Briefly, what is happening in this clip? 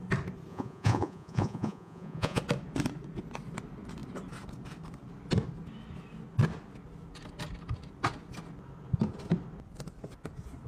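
Hands handling white plastic storage drawers and nested plastic mixing bowls: a run of light plastic knocks, clicks and scrapes.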